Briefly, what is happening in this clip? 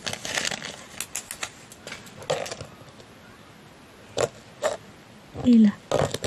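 Scattered small plastic clicks and taps of diamond-painting work: the drill pen and resin drills against the canvas and plastic tray.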